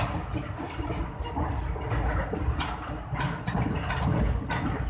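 Running noise of a moving passenger train, heard from inside the coach: a steady rumble with irregular clacks of the wheels passing over rail joints.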